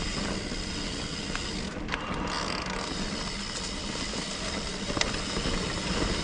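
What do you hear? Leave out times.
Trek Rail 7 electric mountain bike being ridden on a dirt trail: steady tyre and wind rumble with drivetrain and frame rattles and clicks.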